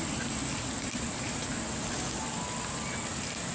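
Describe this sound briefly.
Forest ambience with a steady high-pitched insect drone throughout.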